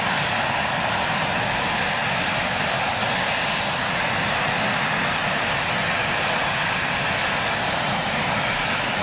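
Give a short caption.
Marine One, a VH-3D Sea King helicopter, with its turbine engines running.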